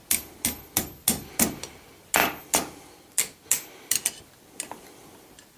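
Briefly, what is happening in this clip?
Hand hammer striking a hot quarter-inch round bar on a steel anvil to bend it in half. Quick blows come in four runs separated by short pauses, most with a brief high ring from the anvil.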